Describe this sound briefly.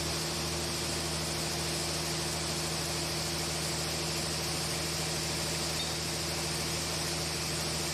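Large band sawmill running steadily, its motor humming and its blade sawing a slab off a trembesi (rain tree) log.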